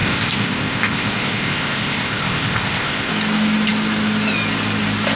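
Steady low engine hum with a faint hiss, and a few small sharp clicks over it.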